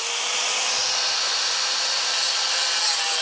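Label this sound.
angle grinder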